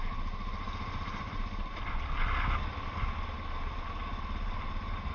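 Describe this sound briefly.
Yamaha XT660Z Ténéré's single-cylinder engine running steadily at riding speed under low wind rumble, with a few brief knocks from bumps on the gravel track.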